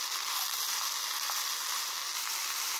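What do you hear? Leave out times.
Food sizzling steadily in a small pot on a backpacking gas stove, with scattered light clicks and taps as a knife slices food against a wooden log.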